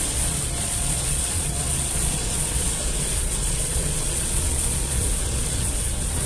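Sweet and sour tomato sauce heating in a frying pan over a gas burner: a steady hiss with faint, irregular soft popping.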